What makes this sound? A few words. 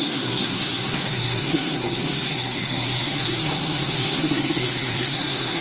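rewinding machine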